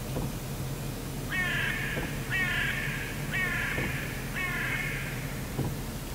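Common raven calling four times, about once a second: short, faint calls that fall in pitch.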